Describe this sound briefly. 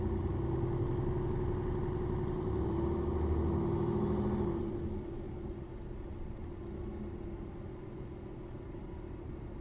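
Mercedes-Benz O405 N2 city bus engine running.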